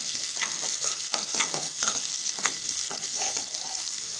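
Chopped onions sizzling in hot oil in a metal kadai while a metal spoon stirs them, with irregular scrapes and knocks of the spoon against the pan over a steady frying hiss.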